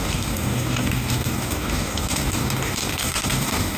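Curry leaves, urad dal and whole spices frying in a little hot oil in a pan: a faint sizzle with scattered small crackles, more of them in the second half.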